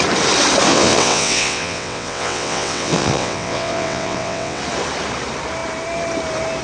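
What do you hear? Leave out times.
Small sea waves washing and breaking on a pebble shore.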